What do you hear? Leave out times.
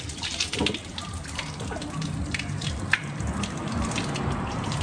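Water running from a tap and splashing over hands washing vegetables.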